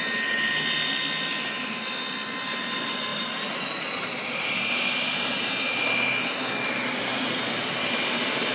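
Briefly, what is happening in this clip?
N-scale Renfe class 333 diesel locomotive model's DCC sound decoder playing diesel engine sound through its small speaker, with a steady high whine.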